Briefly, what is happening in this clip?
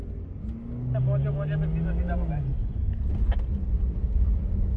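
A four-wheel-drive vehicle driving over desert sand, heard from inside the cab: a loud, steady low rumble of engine and tyres.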